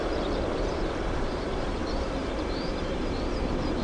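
Steady distant jet engine rumble from an Airbus A320neo rolling out on the runway after touchdown, with short, high bird chirps repeating about twice a second over it.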